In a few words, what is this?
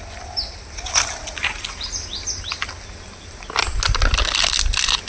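dry leaves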